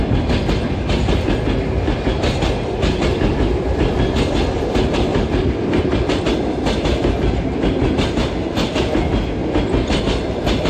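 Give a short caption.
2TE116 two-section diesel locomotive.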